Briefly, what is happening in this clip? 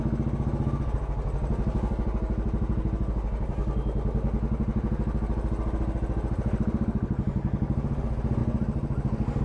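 A Royal Enfield single-cylinder motorcycle engine running at low revs with a steady pulsing beat as the bike creeps through stopped traffic.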